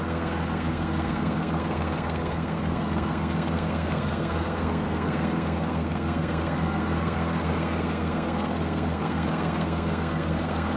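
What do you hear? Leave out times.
Schweizer 300C helicopter running steadily on the ground, its four-cylinder Lycoming piston engine and main rotor turning with a fast, even pulse.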